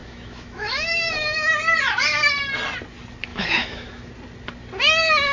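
Domestic cat meowing several times: a long, drawn-out meow about half a second in, a short one near the middle and another near the end.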